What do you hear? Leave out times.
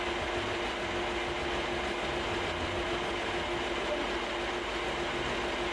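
A machine runs steadily and loudly, a dense whirring noise with a constant hum.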